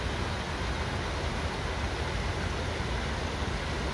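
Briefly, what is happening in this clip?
Water pouring over a small stepped weir and rushing through a rocky stream: a steady, unbroken rush with a deep low rumble under it.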